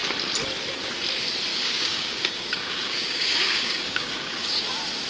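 Skis carving turns on packed snow: a steady scraping hiss that rises and fades every second or so, with a few faint clicks.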